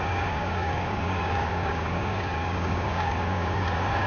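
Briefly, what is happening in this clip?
Bobcat compact track loader's diesel engine running steadily under load, powering a mast-mounted hydraulic ground-screw driver that turns a solar-mount ground screw into the ground.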